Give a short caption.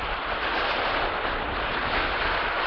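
Sea surf breaking offshore and washing up a shallow sandy beach in a steady, continuous rush, with wind rumbling on the microphone underneath.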